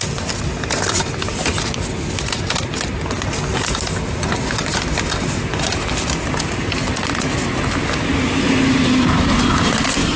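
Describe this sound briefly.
A 1,000-yen banknote is pushed into a vending machine's bill acceptor again and again and refused: crisp paper rustling and small clicks from the plastic slot flap.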